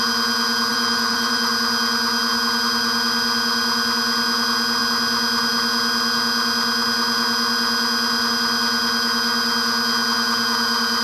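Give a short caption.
The RC airplane's twin motors and propellers run at a steady cruise throttle, heard close up from the camera mounted on the airframe. It is a loud, even whine whose pitch holds constant, over a rush of air.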